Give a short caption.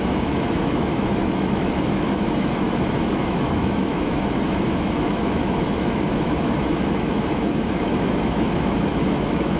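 Steady road and engine noise of a car driving at speed, heard from inside the cabin: an even, low-pitched noise with no distinct events.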